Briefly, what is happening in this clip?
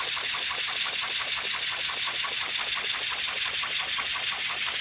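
3D-printed compressed-air engine running fast and steadily: a loud hiss of exhausting air chopped into rapid, even puffs.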